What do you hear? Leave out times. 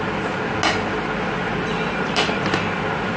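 Knitting needles clicking against each other as stitches are worked.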